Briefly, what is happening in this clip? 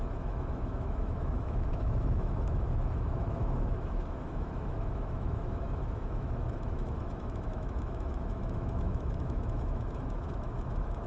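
Steady road noise of a car being driven, heard from inside the cabin: a continuous low rumble of engine and tyres on the road.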